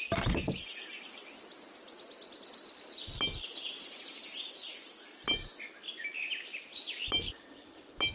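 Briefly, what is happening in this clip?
Small birds chirping and trilling in the background, with four light, sharp knocks spread through, as tiny clay bricks and a straw frame are set down.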